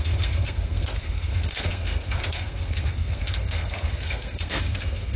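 Wood fire burning: irregular sharp crackles and pops over a low, steady rumble of the flames.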